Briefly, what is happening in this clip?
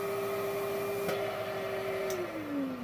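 Small electric blower motor, used to inflate balloons, running with a steady hum.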